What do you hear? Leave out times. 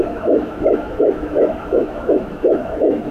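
Sonaline B pocket fetal Doppler picking up a fetal heartbeat at about ten weeks.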